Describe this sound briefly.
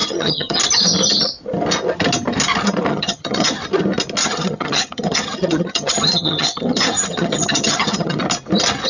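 Miniature hand pump worked by its lever in a steady run of sharp mechanical clicks and rattles, with water trickling from the spout into a small tank.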